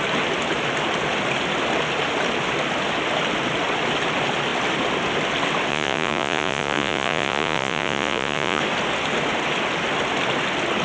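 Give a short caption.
Shallow mountain river running over boulders and rock ledges: a steady rush of water with small splashes.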